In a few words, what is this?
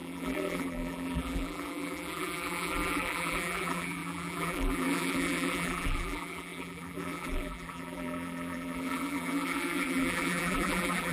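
motocross bike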